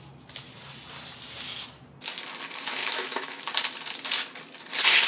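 Paper wrapping rustling and crinkling as it is pulled open off a framed picture, louder from about one and a half seconds in.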